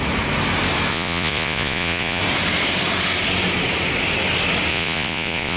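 Steady low rumble of motor-vehicle engines, with an even hiss above it and no sudden sounds.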